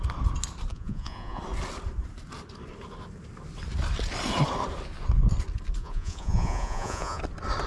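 A rock climber panting as he climbs, with a heavy breath every couple of seconds, mixed with light scuffs and rubs of hands on sandstone.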